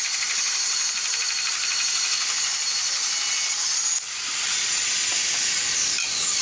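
Bandsaw running, its blade cutting through a pallet-wood board with a steady hiss. The sound drops a little about four seconds in as the cut finishes and the blade runs free.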